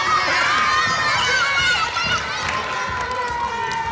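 A large group of children cheering and shouting excitedly all at once, with one drawn-out cry slowly falling in pitch under the rest.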